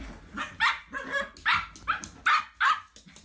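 Dogs play-barking: a run of short, high-pitched barks and yips, about two a second, from a Chinese Crested powderpuff puppy and a Jack Russell terrier playing together.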